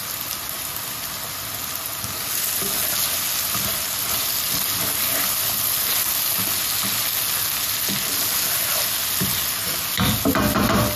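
Okra stir-fry sizzling steadily in a frying pan as it is stirred with a wooden spatula. Near the end comes a quick cluster of loud knocks of the wooden spatula against the pan.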